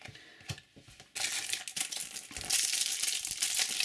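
Foil trading card pack crinkling in the hands as it is torn open, a dense crackle starting about one and a half seconds in, after a few light clicks.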